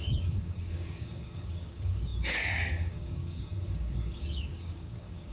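Rural outdoor ambience: faint short bird chirps over a low rumble, with one short rustling hiss about two and a half seconds in.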